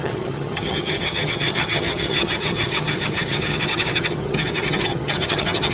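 Small brass wire brush scrubbing a phone motherboard wet with contact cleaner to clean off water-damage residue: faint, rapid back-and-forth strokes starting about half a second in, with a pause of about a second shortly before the end before the scrubbing resumes.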